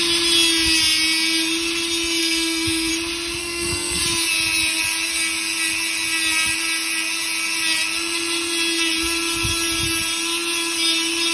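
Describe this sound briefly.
Dremel rotary tool running steadily at high speed, its small brush wheel cleaning rust off the straight razor's tang and jimps; the motor's whine dips slightly in pitch now and then as the wheel is pressed to the steel.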